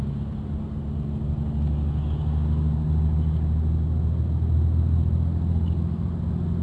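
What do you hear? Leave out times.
Vehicle engine and road rumble heard from inside the cabin while driving.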